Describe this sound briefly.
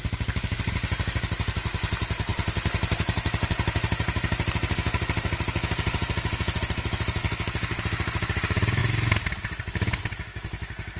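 Suzuki LT-Z400 quad's single-cylinder four-stroke engine running steadily as the quad wades through shallow water, revving up several times.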